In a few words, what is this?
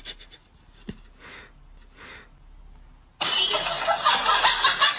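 cat sniffing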